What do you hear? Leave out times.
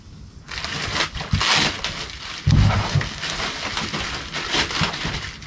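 Clear plastic packaging bags crinkling and rustling as parts are handled and unwrapped, with sharper loud crackles now and then and a couple of dull knocks.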